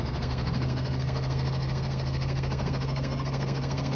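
Robinson R44 Astro helicopter running on the ground, its six-cylinder Lycoming piston engine and rotor heard from inside the cabin: a loud, steady low drone with a fast, even pulsing.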